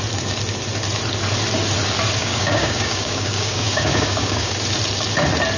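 Garlic, onion, chicken and red chillies frying in oil in a pot, sizzling steadily, while a spoon stirs them and scrapes against the pot three times.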